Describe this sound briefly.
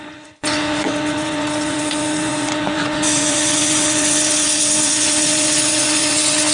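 Airbrush spraying sleeper grime enamel paint: a steady hiss of air and paint, over a low steady hum.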